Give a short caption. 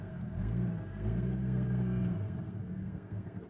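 Lifted Jeep Wrangler Rubicon's engine running and revving under load as it climbs onto and crawls over two wrecked cars.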